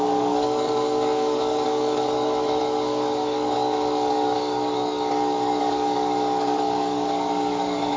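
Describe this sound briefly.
Stanley 24-litre air compressor running steadily under load, its motor and pump giving an even, unbroken hum with several steady tones as it fills the tank from empty toward the 120 psi cut-off.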